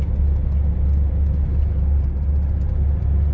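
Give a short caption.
Inside the cab of a Toyota Hilux 2.5 pickup driving at about 50 km/h: a steady, loud low rumble of road and drivetrain noise. The truck is being driven at the speed where it vibrates all over, the fault under diagnosis.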